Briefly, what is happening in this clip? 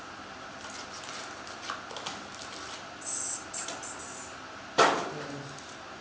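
Foil trading-card pack wrappers crinkling and rustling as they are handled.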